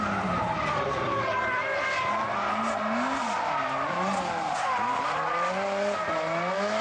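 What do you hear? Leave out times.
Nissan S13 Silvia's turbocharged SR20DET four-cylinder revving up and down over and over as the car drifts, with the tyres squealing and skidding.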